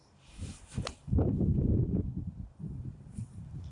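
A golf iron swishing down and striking a ball with one sharp click about a second in. This is followed by a couple of seconds of low rumbling noise.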